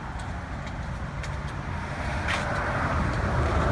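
Road traffic: a car's tyre and engine noise, growing louder in the second half.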